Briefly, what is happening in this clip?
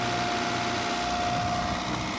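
A 1989 Mazda 323's four-cylinder engine idling steadily on its first run with a freshly fitted timing belt, the timing covers still off.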